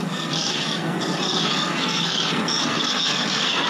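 Many birds chirping at once: a dense run of short, high, arching calls overlapping one another over a steady hiss that grows a little louder near the end.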